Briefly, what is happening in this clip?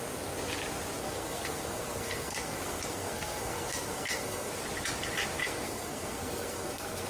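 Small, irregular metal clicks from bypass pruner halves being fitted back together by hand, freshly oiled with 3-in-1 oil.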